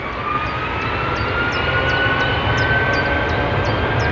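Jet airliner's engines whining, the whine slowly rising in pitch over a low rumble that grows louder as the aircraft comes closer.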